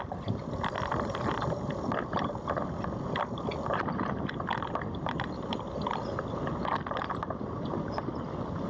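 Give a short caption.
Wind rushing over the microphone of a GoPro riding on a moving Citi Bike, over a steady rumble from the ride.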